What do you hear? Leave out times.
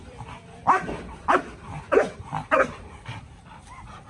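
American bulldogs barking in short single barks.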